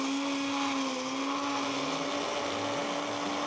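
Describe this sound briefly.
Electric kitchen blender running as the tomato sauce ingredients are blended.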